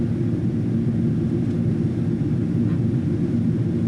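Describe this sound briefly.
Cabin noise inside a Boeing 777-200ER in flight: the steady low rumble of engines and airflow over the fuselage, even and unbroken throughout.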